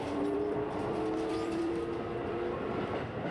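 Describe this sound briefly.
Keisei 3700-series electric train pulling away from a stop. Its inverter-driven traction motors whine in several tones that climb in pitch step by step as it accelerates, over the rumble of wheels on rail.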